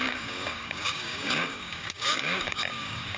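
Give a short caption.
Dirt bike engine recorded from the rider's helmet camera, revving up and down over and over as the throttle opens and closes around the track.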